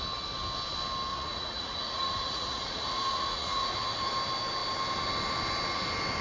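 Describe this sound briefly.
F-35A Lightning II's single F135 turbofan jet engine running at low thrust as the jet rolls down the runway after landing.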